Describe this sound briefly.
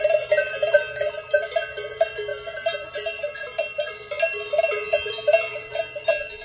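Many Swiss cowbells on grazing cattle, clanking without a break. Overlapping bell tones at several pitches jangle irregularly as the animals move.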